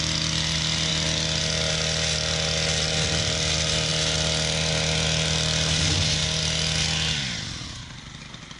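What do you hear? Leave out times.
Gas-powered Stihl extended-reach hedge trimmer working a hedge.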